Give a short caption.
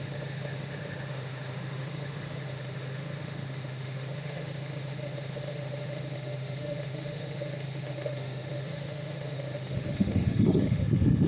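An engine idling steadily with a constant low hum.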